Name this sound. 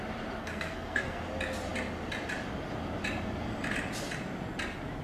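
train wheels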